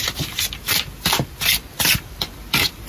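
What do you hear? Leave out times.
A Klimt Tarot deck shuffled overhand, one packet dropped onto the other.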